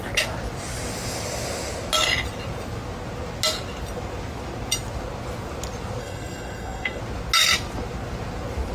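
Cutlery clinking against a plate a few separate times while eating, the loudest clink about seven and a half seconds in, with a short soft rustle between the first two.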